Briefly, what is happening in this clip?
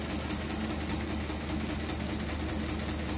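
Fabric pleating machine running.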